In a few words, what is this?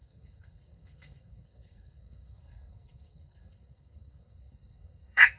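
rooster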